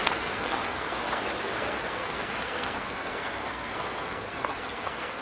A binaural project.
Headphones recommended for best listening experience.
A personally "defined" 400 Meter space of the Ilm river revealing its diverse tones, forms and gestures. The night peripheral ambience is relatively calm so there is less masking of the space.
Recording technology: Soundman OKM, Zoom F4.